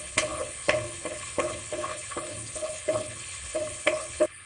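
Garlic, green chillies and spring onions frying and sizzling in hot oil in a nonstick pot while a spoon stirs them, knocking against the pot about three times a second. The sizzling and stirring cut off near the end.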